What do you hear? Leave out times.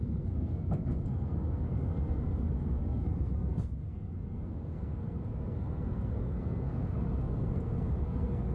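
Airbus A330neo's Rolls-Royce Trent 7000 engines and airflow as a steady low rumble with a faint steady hum.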